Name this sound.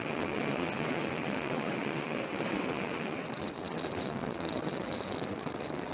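bow wave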